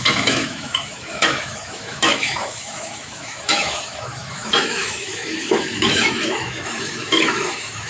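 Metal spatula stirring fish and green-chili sauce in a non-stick wok, knocking and scraping against the pan about once a second, unevenly. Under it runs a steady sizzle from the simmering sauce.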